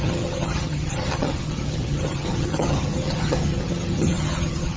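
A hand mixing sliced onions into gram flour and rice flour in a steel bowl: soft, patchy rustling and squishing as the mixture is pressed and turned, with a few light ticks against the bowl.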